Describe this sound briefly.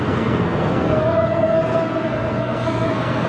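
Ice hockey play: skates scraping the ice over a steady rink rumble.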